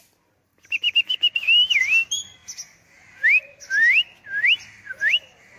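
Indian ringneck parakeet whistling: a few sharp clicks, then after a short gap a quick run of chirpy notes and four rising whistles.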